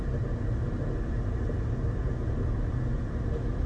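Steady low rumble of airflow and engine noise inside an airliner's cockpit on final approach, with a few faint steady hums over it.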